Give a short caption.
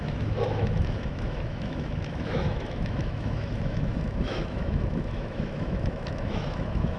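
Riding a bicycle with a bike-mounted action camera: steady wind noise on the microphone over the rumble of tyres on the trail.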